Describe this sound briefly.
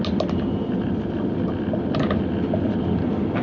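Handling noise from a rubber Aqua Lung Hotshot open-heel diving fin being turned and flexed in the hands: scattered light clicks and creaks.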